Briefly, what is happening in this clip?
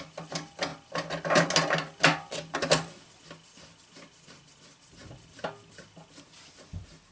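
Hands working inside a small steel key safe, scraping, rubbing and knocking against its metal parts while lining up its inner panel and screws.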